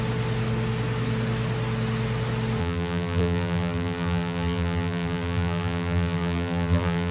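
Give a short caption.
Steady electrical mains hum, a low drone with a few fixed overtones, over a faint even hiss of room noise.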